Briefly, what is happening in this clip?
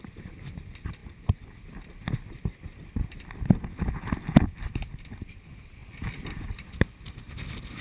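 Wind buffeting the microphone and rushing, breaking water from the wake of a sailing yacht in rough seas.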